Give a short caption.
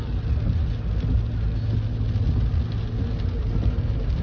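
Car driving on a wet road, heard from inside the cabin: a steady low rumble of engine and tyres with road hiss.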